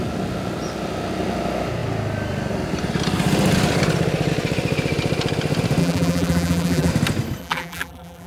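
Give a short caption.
Motor scooter engine approaching and running close by, getting louder.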